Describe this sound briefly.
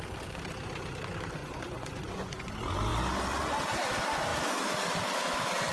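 Kubota M6040SU tractor's diesel engine running as it works through mud and loose soil.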